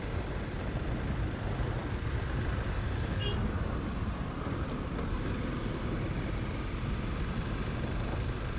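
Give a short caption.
Honda CRF motorcycle being ridden: engine running under a steady low rumble of road and wind noise, with a faint whine that rises and falls slowly in pitch.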